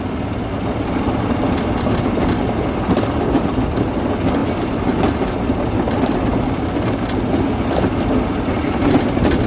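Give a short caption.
Yamaha golf cart driving steadily along a gravel lane: its drivetrain runs with a steady drone, with tyres on gravel and scattered clicks and rattles.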